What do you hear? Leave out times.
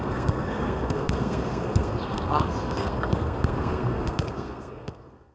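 Footballs being kicked on a training pitch: irregular sharp thuds of boot on ball over players' distant voices and calls.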